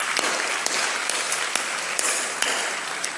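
Audience applauding, with six sharp, evenly spaced claps close to the microphone, about two a second; the applause dies away near the end.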